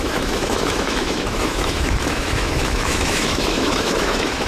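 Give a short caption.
Steady rush of wind on the microphone and rolling noise of a bicycle moving along the path, with scattered small clicks and rattles.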